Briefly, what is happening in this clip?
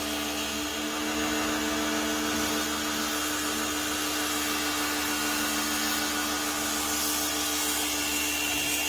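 Small electric pressure washer running steadily: a constant motor hum under the hiss of the water jet spraying onto a cement pond wall.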